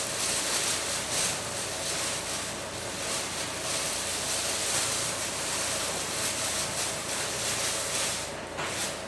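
Steady hissing kitchen background noise with a faint hum underneath, and light rustling now and then.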